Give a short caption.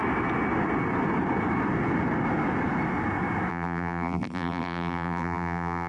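McDonnell Douglas KC-10 Extender's three turbofan engines at takeoff thrust as the tanker lifts off and climbs away: a steady jet rumble with a faint high turbine whine. The rumble eases.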